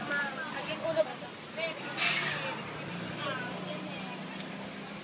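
People talking in the background, untranscribed, with a motor vehicle engine running steadily from about halfway through and a short hiss about two seconds in.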